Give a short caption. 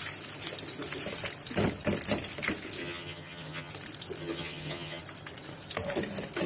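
Batter-coated green chilli pakoras deep-frying in hot oil.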